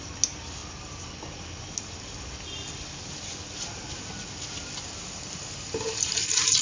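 Chopped garlic and dried red chillies frying in hot mustard oil in a nonstick pot: a soft, steady sizzle that swells about five and a half seconds in into loud crackling and spitting.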